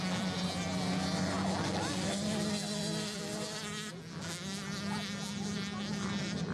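Dirt bike engines buzzing as the bikes ride along the sand, their high whine rising and falling with the throttle over a steady low drone.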